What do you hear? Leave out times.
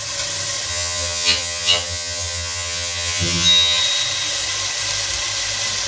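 Diced bacon sizzling in a pot.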